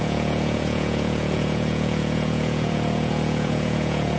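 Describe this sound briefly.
Small engine of a rice harvester running steadily, with no break throughout.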